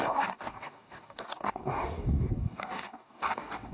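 Scuffling and rubbing on the camera microphone from a fall into mud, with a sharp click about one and a half seconds in and a low rumble about two seconds in.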